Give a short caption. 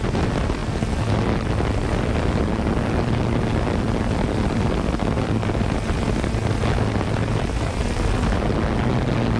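Multirotor drone's electric motors and propellers buzzing steadily, picked up close by the on-board camera's microphone.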